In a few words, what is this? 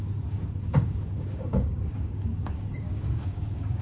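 elevator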